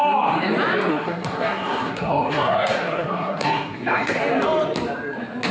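Indistinct talking in a room, with scattered sharp taps and clicks at an uneven pace.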